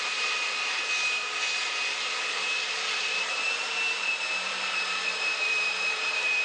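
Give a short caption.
Skil handheld belt sander running with a coarse 40 to 50 grit belt, sanding a pine board: a steady motor whine over the rasp of the belt on the wood.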